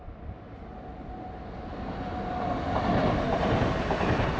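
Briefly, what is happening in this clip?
Bayerische Regiobahn (BRB) regional passenger train passing on the tracks: it grows louder as it approaches.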